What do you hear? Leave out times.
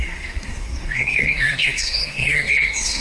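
Several songbirds singing and chirping, with overlapping varied phrases, over a faint low background rumble.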